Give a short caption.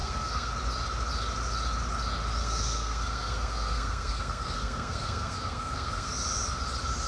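Chorus of Brood X periodical cicadas, a steady unbroken drone, with birds chirping over it and a low rumble underneath.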